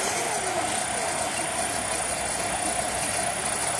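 Insects buzzing steadily outdoors, a continuous high-pitched chirring with a lower hum beneath it.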